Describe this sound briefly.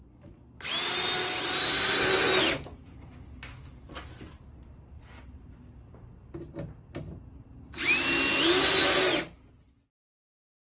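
DeWalt cordless drill driving screws through a plywood top into the box sides.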